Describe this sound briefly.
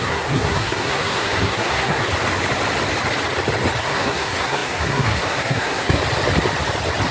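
Wind buffeting the microphone in irregular gusts over a steady hiss of fountain spray.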